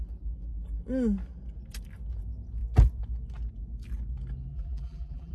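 Close-up chewing of a mouthful of lettuce-wrapped burger, with soft crunches and wet mouth sounds. A short hummed "mm" of enjoyment about half a second in, and one sharp knock, the loudest sound, about two and a half seconds in.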